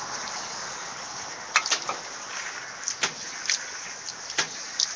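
Water spraying from a water-fed pole's brush head onto window glass as a steady hiss, with short sharp clicks and knocks from the brush and pole working the pane every second or so.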